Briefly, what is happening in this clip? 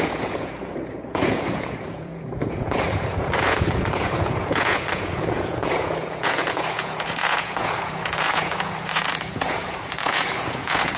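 Fireworks and firecrackers banging.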